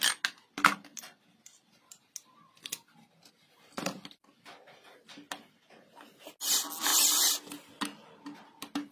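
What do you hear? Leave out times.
Clicks, taps and scrapes of multimeter probes and metal tools against a welding machine's circuit board as it is tested and handled.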